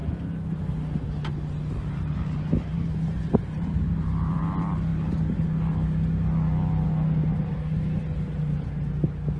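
Third-generation Toyota Tacoma crawling slowly over rough dirt and rocks: a steady low engine hum, with a few sharp knocks and clunks as the tyres and suspension work over the ruts.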